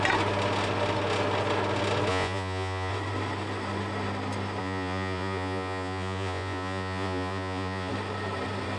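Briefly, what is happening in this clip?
Vertical bandsaw cutting through 15 mm thick aluminium plate: a steady motor hum with the blade rasping through the metal.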